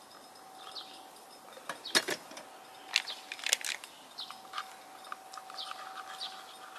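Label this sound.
bird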